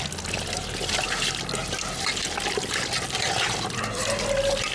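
Wet squelching and squishing of raw chicken pieces being kneaded by hand in a wet spice paste in a metal bowl, with many irregular small clicks as the pieces are turned.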